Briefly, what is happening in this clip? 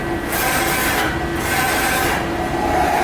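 Spyder II direct-to-screen inkjet printer printing onto a screen.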